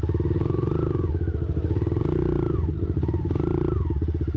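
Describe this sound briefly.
Open-piped dirt bike engine with a big 28 carb, running steadily at low revs while the bike is ridden slowly over a rutted trail.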